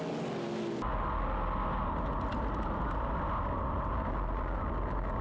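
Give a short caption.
Onboard sound of a 410 sprint car's V8 engine running hard at race pace around a dirt oval, loud and continuous.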